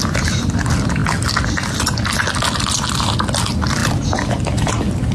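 A chocolate Labrador licking and chewing scraps of food off a plate, a steady run of quick wet clicks and smacks of tongue and teeth, over a steady low background rumble.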